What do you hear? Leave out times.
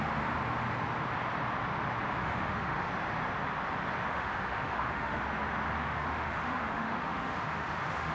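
Steady road traffic noise: a constant wash of passing cars, with lower engine rumble coming and going.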